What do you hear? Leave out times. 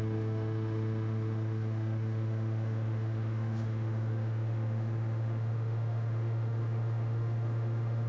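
Loud, steady low drone of a VAZ-2114's loud exhaust heard inside the cabin while the car cruises at an even speed.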